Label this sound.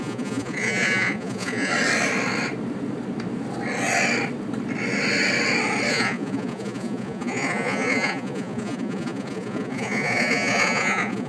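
macaw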